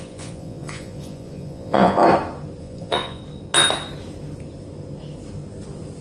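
Kitchenware being handled on a hard countertop: a glass bottle set down and a china lid lifted. A few sharp knocks come about one and a half seconds in, then two short ringing clinks.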